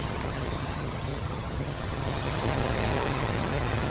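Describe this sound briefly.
Road traffic: motor vehicle engines running and passing.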